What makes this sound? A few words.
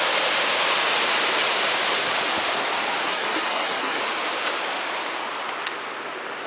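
stream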